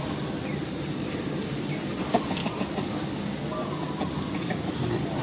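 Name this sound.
bird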